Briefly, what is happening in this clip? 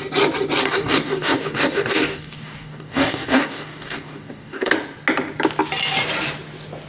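Coping saw cutting walrus ivory held in a vise.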